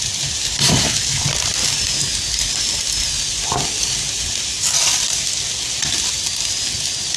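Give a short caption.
Meat skewers sizzling in a wire grill basket over hot embers: a steady hiss broken by irregular sharp pops and crackles.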